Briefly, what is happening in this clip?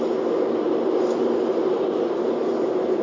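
Steady drone of tyre and engine noise inside a car cruising on a motorway, growing slowly louder over the stretch.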